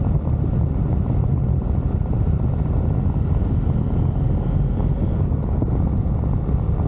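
Motorcycle engine running steadily under way on a sandy track, a constant low drone.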